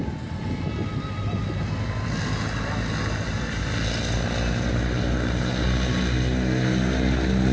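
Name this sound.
airplane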